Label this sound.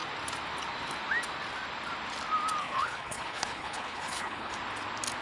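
city ambience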